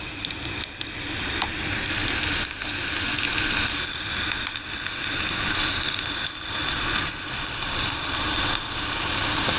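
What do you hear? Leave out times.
Tiny batch of potato strips deep-frying in hot oil in a miniature ceramic pan, sizzling and crackling.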